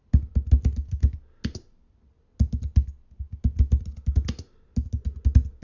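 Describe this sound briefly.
Computer keyboard typing in quick bursts of keystrokes.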